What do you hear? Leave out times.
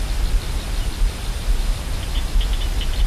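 Outdoor ambience by a swampy lily pond: a low wind rumble on the microphone.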